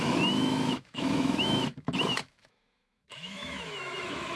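Cordless drill with a spade bit boring holes through a wooden floor joist, running in stop-start bursts: it pauses about a second in and again near two seconds, goes quiet briefly in the middle, then runs more quietly with its pitch sliding down and back up before stopping near the end.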